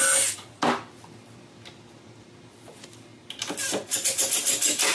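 A cordless drill runs briefly, pre-drilling into pine, and stops about half a second in, followed by a single knock. From about three and a half seconds in, a DeWalt cordless impact driver hammers a screw in with a fast, even rattle of impacts.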